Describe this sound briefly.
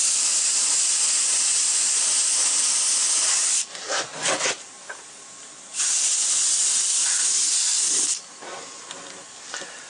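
Airbrush spraying paint: two long, even hisses of air.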